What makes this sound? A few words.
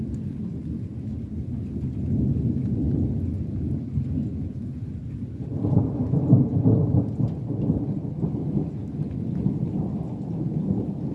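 thunder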